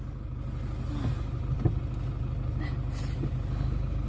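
Steady low rumble of a pickup truck driving, heard from inside the cab: engine and road noise, with a couple of faint clicks or rattles.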